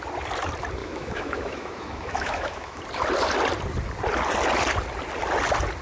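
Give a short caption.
Small sea waves lapping and splashing against shore rocks in irregular surges, with wind rumbling on the microphone.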